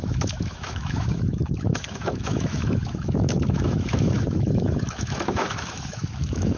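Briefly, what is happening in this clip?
Wind buffeting the phone's microphone, with small waves lapping at the shore.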